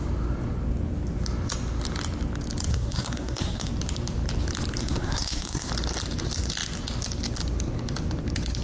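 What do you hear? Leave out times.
Crinkling and rustling of a grinder pump's data tag being handled and worked onto its power cable, with many small irregular clicks and crackles close to the microphone.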